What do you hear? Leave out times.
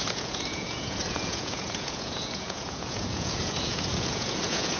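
Nature ambience of dry leaves rustling in the wind as a steady hiss.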